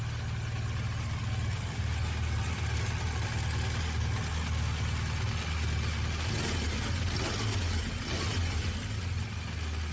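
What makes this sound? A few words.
motorcycle engine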